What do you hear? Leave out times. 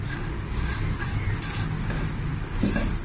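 A wooden spatula stirring and scraping fine vermicelli around a non-stick kadai as it roasts in ghee, in many quick, uneven strokes against the pan.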